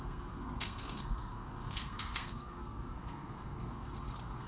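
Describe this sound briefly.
Indian ringneck parrot's beak clicking and tapping on a hanging plastic foraging ball as it tries to get a treat out.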